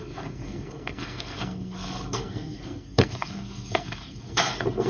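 Unboxing handling noise: a small plastic alarm clock is slid out of its cardboard box and its thin plastic wrap rustles and crinkles, loudest near the end. There is a sharp knock about three seconds in.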